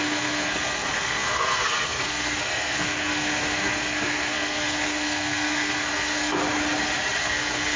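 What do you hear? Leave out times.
Side-drilling CNC router running: a steady motor hum and hiss.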